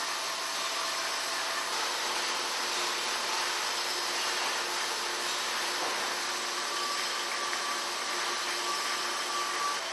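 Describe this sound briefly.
Automated beer bottling and capping line running.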